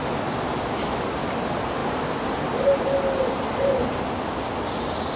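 Garden ambience with a steady outdoor hiss and a dove cooing once, about two and a half seconds in: a three-note phrase, short, long, short. A brief high bird chirp comes just after the start, and a faint high twitter near the end.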